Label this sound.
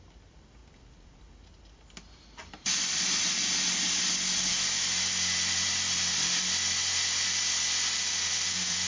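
power drill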